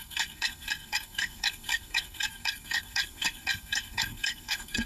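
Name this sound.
clock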